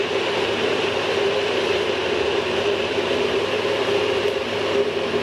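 Electric countertop blender running at a steady speed, grinding chopped fresh coconut pieces. It switches on abruptly right at the start and cuts off suddenly just before the end.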